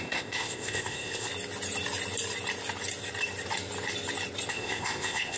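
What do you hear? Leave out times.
A metal spoon stirring milk and sugar in a plate, a steady run of small clinks and scrapes against the plate as the sugar is mixed in.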